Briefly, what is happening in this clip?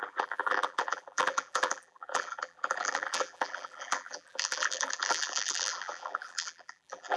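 Foil wrapper of a Panini Playbook hockey card pack crinkling and tearing as hands open it and handle the cards.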